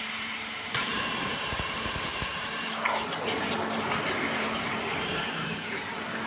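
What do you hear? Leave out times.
Water jet cutter cutting 10 mm steel plate.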